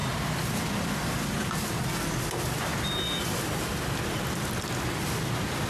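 Steady low background rumble with a few sharp clinks of ceramic bowls and utensils being handled, the first two just after the start.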